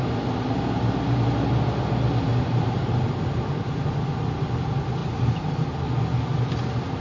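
Car engine and tyre noise heard from inside the cabin as the car drives slowly, a steady low hum that gets quieter near the end.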